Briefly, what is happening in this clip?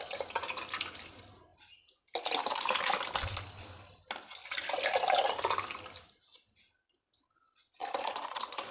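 Mango milkshake poured back and forth between an aluminium jug and a steel tumbler.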